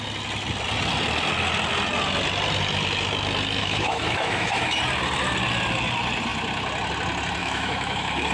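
Tractor diesel engines running hard under load while towing a mired tractor and its loaded trolley out of mud. The engine sound swells louder about one and a half seconds in and again near the end, with three sharp knocks about three and a half to four and a half seconds in.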